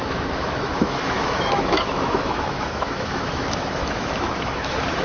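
Steady rushing noise of water.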